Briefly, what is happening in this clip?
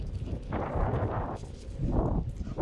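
Longboard wheels rumbling over rough asphalt.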